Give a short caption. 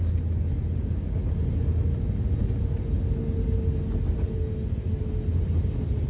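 Jet airliner cabin noise heard from a window seat over the wing during landing: a steady low rumble with the engine's wavering hum.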